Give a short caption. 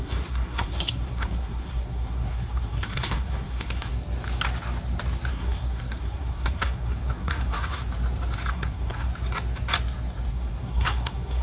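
Hands handling the packaging and parts of a drone unboxing: scattered light clicks, taps and small scratches of plastic and cardboard, over a steady low hum.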